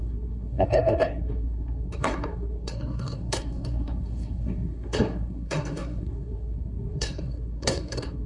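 Small metal offset spatula clicking and scraping against the plates of an electric pizzelle iron as baked pizzelles are pried up and lifted off; irregular light clicks and taps, about one every second.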